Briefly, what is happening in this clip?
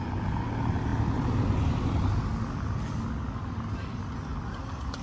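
A car passing by.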